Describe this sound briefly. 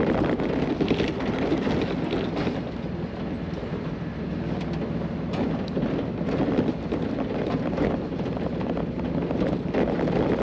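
Toyota Land Cruiser driving over a rutted dirt track: steady engine and tyre noise with frequent knocks and rattles from the rough ground.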